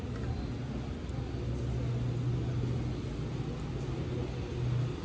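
Steady low mechanical hum over an even background noise, like a running engine or machine.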